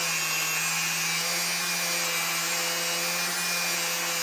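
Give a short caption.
Bench grinder running with a wire wheel, a vise guide bar held against the wheel to scrub it clean. A steady motor hum sits under a constant scratching hiss of wire on metal.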